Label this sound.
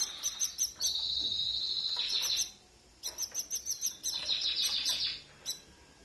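canary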